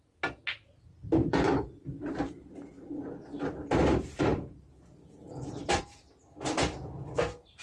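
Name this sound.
pool balls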